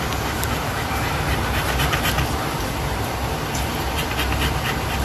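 A pit bull–type dog panting open-mouthed while in labour, with short quick breaths, over a steady low rumble in the background.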